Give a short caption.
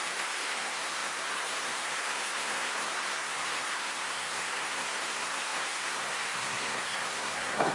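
Steady rush of river water pouring over the edge of a submerged concrete low-water causeway.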